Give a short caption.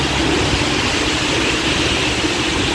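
Wet city-street ambience in the rain: a steady hiss of rain and tyres on wet road, with a low traffic hum underneath.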